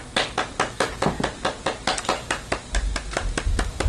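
A woman clapping her hands quickly and evenly, about five claps a second.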